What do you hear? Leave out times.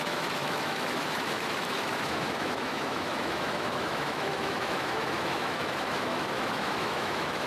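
Mountain river water rushing over rocks.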